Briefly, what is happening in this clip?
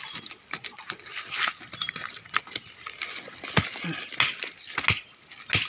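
A knife digging and scraping in dry soil.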